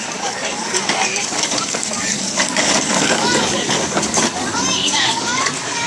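Young children's voices chattering and calling out on a playground, with scattered sharp clicks and knocks, most of them in the first half.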